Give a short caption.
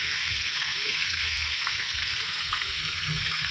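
Steady hiss from a non-stick frying pan with a little cooking oil heating on the stove.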